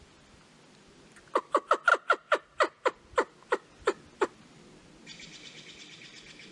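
An animal calling: a run of about a dozen sharp, clipped calls that slow down as they go, followed about a second later by a fainter, buzzy, rapidly pulsing call lasting a couple of seconds.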